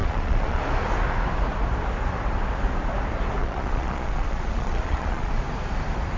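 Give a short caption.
Steady downtown street noise with a constant low rumble, like car traffic going by.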